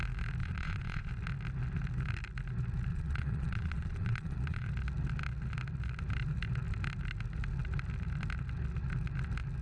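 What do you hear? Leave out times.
Steady wind rush on a bike-mounted camera's microphone, with road noise from racing bicycles riding in a pack on asphalt.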